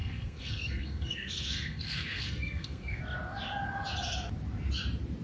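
Several birds calling: a quick run of short chirps and downward-sliding notes, with a longer whistled note about halfway through, over a steady low rumble.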